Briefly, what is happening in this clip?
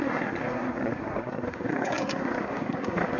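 Dirt bike engine running as the bike rides rocky single track, the throttle opening and closing so the engine note rises and falls, with frequent knocks and rattles from the bike over rough ground.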